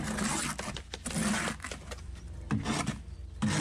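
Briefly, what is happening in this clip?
Steel trowel scraping and slapping cement mortar onto wire mesh on a wall, in quick, irregular repeated strokes.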